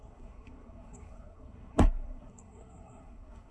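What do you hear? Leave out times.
Knocks and thumps from handling the car's interior and doors over a low steady background.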